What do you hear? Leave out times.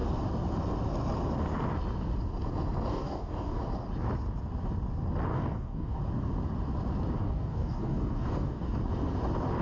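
Loud, steady wind rush buffeting a GoPro microphone while riding down a groomed slope, mixed with the hiss of a snowboard sliding on packed snow that swells briefly a few times as the edge digs in on turns.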